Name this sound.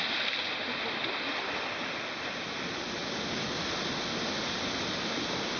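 stream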